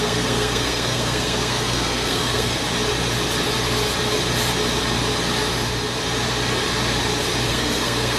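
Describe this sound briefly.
Steady whir of a running motor with a low hum underneath, unchanging throughout.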